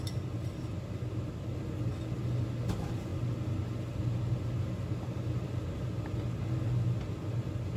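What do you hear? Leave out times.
A pot of crab in coconut gravy boiling on a gas hob: a steady low rumble.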